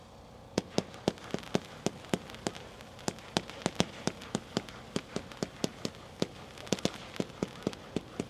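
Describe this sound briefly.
A Phantom Swashbuckler 72-shot consumer fireworks cake firing.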